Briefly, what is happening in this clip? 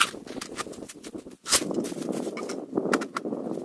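Loose gravel being spread by hand, the stones crunching and rattling in spells.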